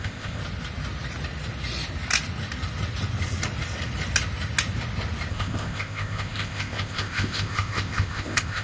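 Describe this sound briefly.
Indian Railways passenger train running on the rails, heard from an open coach doorway: a steady low rumble of the wheels with rapid clickety-clack over rail joints and points.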